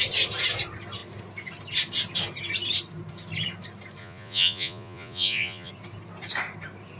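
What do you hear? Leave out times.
A flock of budgerigars chattering: a dense stream of quick, high chirps and warbles that swells and ebbs.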